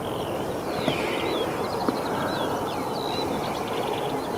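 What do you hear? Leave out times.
Birds chirping: many short, high calls that slide downward, repeating throughout, over a steady background hiss with a faint fast ticking.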